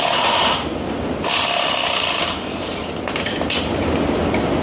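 A hand-held power tool running in two bursts of about a second each, the first at the start and the second about one and a half seconds in, then a few light clicks and knocks of tools on metal.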